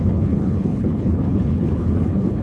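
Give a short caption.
Airbus A320 cabin noise during climb-out: the steady rumble of the jet engines and rushing air heard through the fuselage, strongest in the low end.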